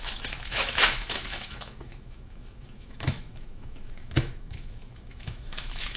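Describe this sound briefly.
Foil wrapper of a trading card pack being torn open and crinkled by hand.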